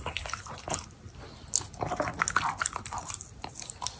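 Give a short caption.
French bulldog eating a treat from a hand.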